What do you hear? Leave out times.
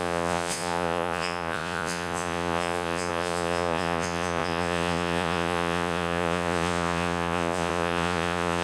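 Loud amplified noise from a contact mic on a styrofoam sound sculpture and a plastic-bag suit, built into a live loop: a dense rumbling wash under a steady droning hum.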